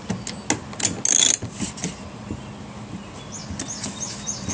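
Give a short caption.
Scattered clicks, knocks and scrapes of a spanner tool and ratchet working the fuel pump lock ring tight on the fuel tank.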